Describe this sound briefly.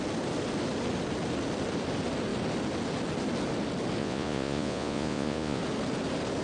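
Steady road and engine noise of a 2018 Dacia Logan driving at an even speed, with a faint high whine running through it.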